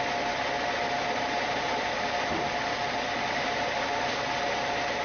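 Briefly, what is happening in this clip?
Band sawmill running steadily without cutting, a constant machine hum with a few steady tones.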